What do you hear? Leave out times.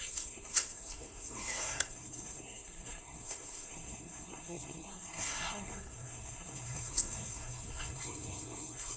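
A rooster crowing.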